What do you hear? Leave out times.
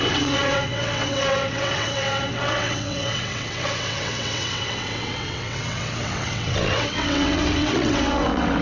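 Gaui X7 electric radio-controlled helicopter in flight: the whine of its rotors and motor rising and falling in pitch as it manoeuvres and passes by, with several sweeping glides.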